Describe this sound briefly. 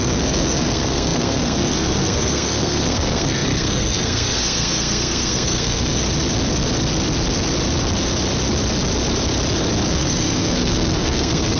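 Go-kart engine running hard on board the kart, very loud, with its note holding fairly steady for long stretches.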